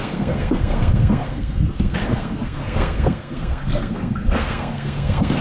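Small waves lapping and slapping against a kayak hull, with wind on the microphone and scattered small knocks. A low steady hum comes in about four and a half seconds in.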